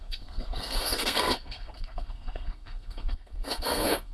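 A person slurping glass noodles out of spicy broth, with two long wet slurps, about a second in and near the end, and small wet mouth and chewing clicks between them.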